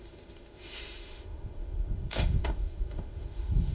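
A slingshot shot from 20-gauge amber latex bands firing a 3/8-inch steel ball: one sharp, loud crack a little past halfway through, then a fainter click a moment later.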